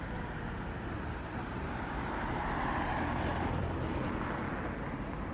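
A city bus driving past over steady street traffic noise. It grows louder about halfway through, then eases off.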